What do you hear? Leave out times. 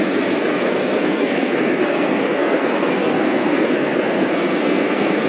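Steady rush of river water flowing through a bouldery pool.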